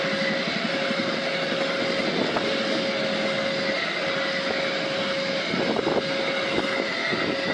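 Passenger train coaches rolling past at speed: a steady loud rush of wheels on rail, with a steady tone running through it and a few faint clicks late on.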